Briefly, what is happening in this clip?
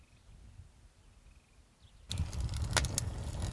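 Wind buffeting the microphone outdoors, with scattered light knocks and clatter of scrap lumber pieces being picked up and handled.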